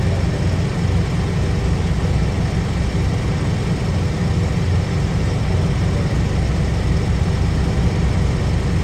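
Steady low rumble of idling vehicles, even and unchanging, with faint steady hum tones above it.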